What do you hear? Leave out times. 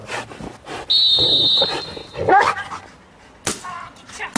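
Belgian Malinois doing bite work on a decoy in a padded bite suit: scuffling and sharp knocks as the dog hits and grips the suit, with dog whines and yips.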